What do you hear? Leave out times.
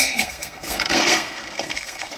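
Beagles eating at a wooden feeding trough: scattered crunching, clicks and knocks.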